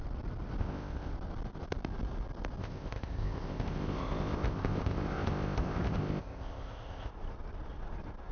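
Wind rushing over the microphone and tyre roar as a Zero SR/S electric motorcycle accelerates in sports mode, with a faint rising electric-motor whine. The rush drops suddenly about six seconds in.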